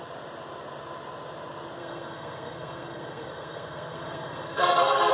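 Approaching freight train's diesel locomotive, its engine rumbling steadily and slowly growing louder. Near the end the locomotive's air horn sounds loudly, a chord of several tones held steady.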